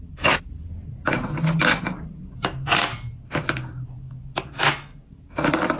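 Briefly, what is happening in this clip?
Painted wooden balls clacking against a wooden scoop, bowl and cups as they are picked up and dropped into the cups one at a time.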